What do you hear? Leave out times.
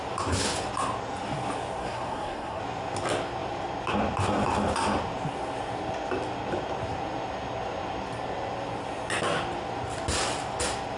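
Scattered clusters of sharp metal clicks, taps and knocks as small steel valves, springs and retaining pins are handled and pushed into a TH350 automatic transmission's aluminum valve body, over a steady background hum.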